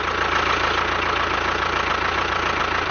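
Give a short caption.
Engine running steadily.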